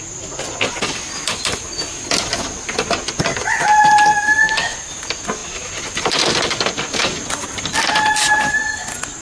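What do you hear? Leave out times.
Split bamboo strips tapping and clacking against each other as they are laid out and handled on grass, in scattered bursts, over a steady high insect drone.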